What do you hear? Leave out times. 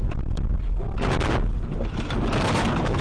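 Dashcam recording from inside a car on a snowy road: steady low road and engine rumble.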